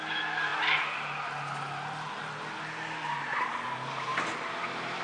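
Skoda Fabia competition car's engine running hard, its note rising and falling, as it is driven through a corner with tyres squealing twice: about a second in and again near four seconds.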